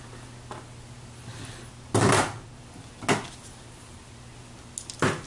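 Handling noises on a wooden desktop: a few short knocks and clicks as heat shrink tubing and scissors are picked up and moved, the loudest about two seconds in.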